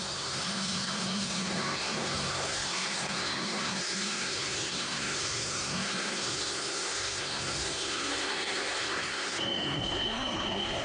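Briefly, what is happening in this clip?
Cordless power tools sanding white oak laminations, the motor's pitch wavering as it bears on the wood. First an angle grinder with a sanding disc.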